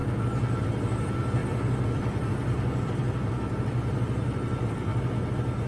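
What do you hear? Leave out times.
Tractor engine under load driving a super seeder, a PTO-driven rotary tiller and seed drill, as it chops and buries rice stubble while sowing.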